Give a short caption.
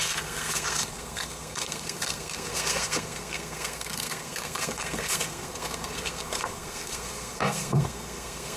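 Scissors snipping through a sheet of paper along a drawn circle: a long run of short, crisp snips with small paper rustles.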